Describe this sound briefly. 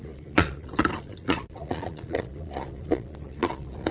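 Close-miked chewing of wet chalk coated in clay paste.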